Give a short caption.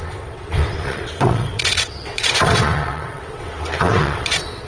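Squash rally.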